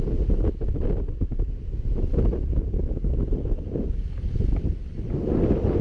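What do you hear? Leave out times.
Wind buffeting the camera microphone, a loud, continuous low rumble, over the wash of surf breaking on the shore.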